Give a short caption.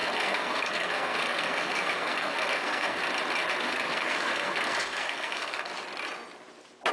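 Vintage Lindgren drill press running, its bit cutting into a wooden beam with a steady, loud grinding of gears and cutting.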